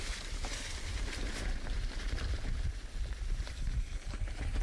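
Mountain bike riding fast down a dirt trail covered in dry leaves: steady wind rumble on the chest-mounted camera's microphone over the hiss of tyres on leaves and dirt, with frequent small clicks and rattles from the bike.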